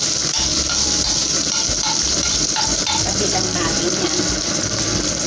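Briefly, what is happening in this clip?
Pork, ginger and garlic frying in hot oil in a steel wok.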